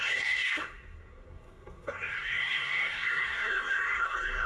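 Domestic cat yowling: a rising call that breaks off about half a second in, then after a short pause a long drawn-out yowl held for about three seconds.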